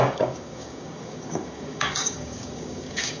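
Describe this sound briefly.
Kitchen utensils and containers knocking and clinking as they are handled.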